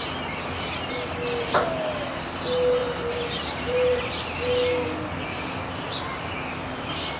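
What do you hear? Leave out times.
Songbirds chirping and calling.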